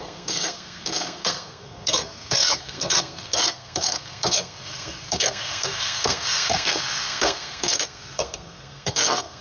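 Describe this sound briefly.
Sliced bamboo shoots stir-frying in a wok.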